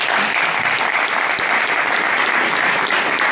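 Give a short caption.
Audience applauding.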